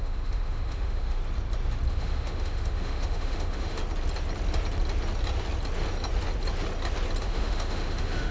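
A steady low rumble with a hiss over it and faint, irregular ticks scattered throughout.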